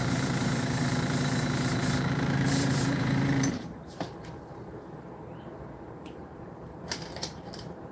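An airbrush compressor runs with a steady motor hum while air and cleaning solution of water and 70% alcohol hiss out of the airbrush in on-off spurts, flushing it out. Both stop about three and a half seconds in, followed by a few light clicks.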